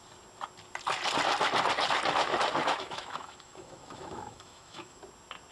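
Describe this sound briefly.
Plastic bottles of liquid being handled and moved about on a tabletop.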